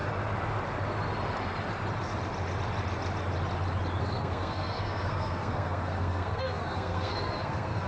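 Steady outdoor background noise: a constant low rumble with hiss, and a few faint, short high chirps.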